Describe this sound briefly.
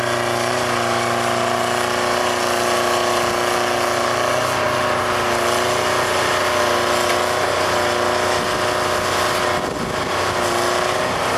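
Detroit Diesel 4-71 two-stroke diesel engine of a Bucyrus-Erie 20-H excavator running steadily under working load while the machine digs and swings.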